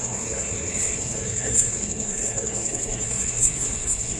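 An insect trilling: a high-pitched buzz, rapidly pulsing many times a second.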